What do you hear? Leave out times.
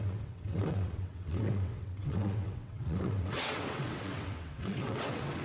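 Supercharged Ford 5.4-litre V8 from an SVT Lightning, running on a stand with open headers, loud.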